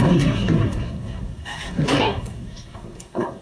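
OTIS hydraulic elevator doors sliding: a low rumble with a few sharp knocks, fading out over about three and a half seconds.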